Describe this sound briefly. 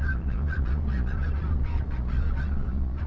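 Steady low rumble of a car driving on a wet road, heard from inside the cabin. A wavering, high-pitched, voice-like sound breaks in and out over it.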